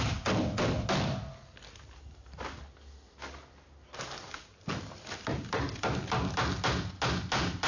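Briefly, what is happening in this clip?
Hammer driving nails into wooden floorboards.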